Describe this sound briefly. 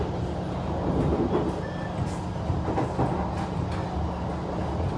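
Interior ride noise of an SMRT C151 metro train cruising at steady speed: wheels rumbling on the rails under the steady hum of its permanent-magnet synchronous traction motors, with a few clicks and knocks from the wheels.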